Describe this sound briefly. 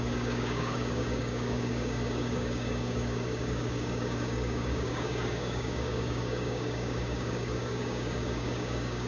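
Steady electric hum of a Juki industrial sewing machine's motor left running, unchanging throughout.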